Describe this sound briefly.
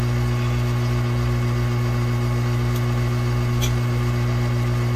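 Hot air rework station handpiece blowing steadily: a constant fan hum with a faint hiss of air.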